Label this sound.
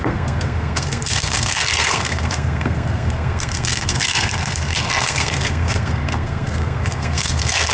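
card pack wrapper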